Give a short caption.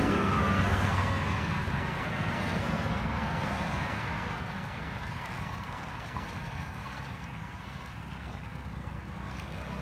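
Muddy floodwater rushing steadily along a swollen channel, with a low rumble underneath.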